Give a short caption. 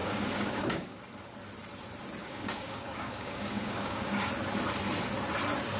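Steady rushing, water-like noise around large metal stock pots, with scattered short knocks of a ladle on metal.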